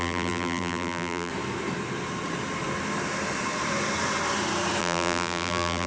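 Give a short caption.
An LNER Hitachi Azuma bi-mode express train runs past along the platform with a steady rumble and wheel noise, fading as it draws away.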